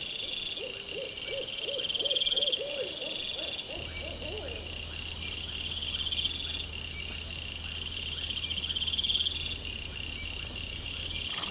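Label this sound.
insects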